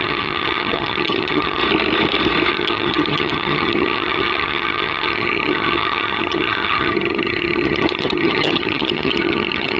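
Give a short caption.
A mountain bike ride over a rough dirt trail, heard through an action camera: a steady rumble of wind and tyres, with frequent sharp rattles and knocks as the bike jolts over the ground.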